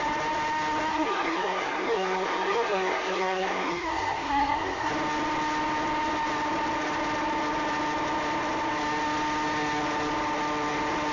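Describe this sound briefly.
Novarossi N21 nitro glow engine of an RC racing boat running at high revs, a high-pitched buzz over the hiss of spray.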